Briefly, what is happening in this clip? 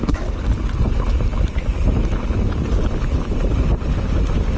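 Wind buffeting the microphone over the steady rumble of a mountain bike's knobby tyres rolling down a dirt and leaf-strewn trail, with a few sharp clicks and rattles.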